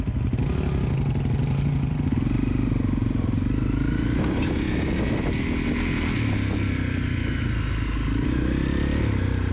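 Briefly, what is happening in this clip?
Honda CRF250L's single-cylinder four-stroke engine running under way, its note rising and falling with the throttle, with wind and road noise over it.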